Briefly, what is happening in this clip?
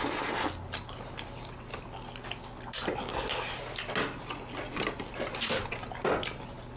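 Close-miked eating of Chinese noodle dishes.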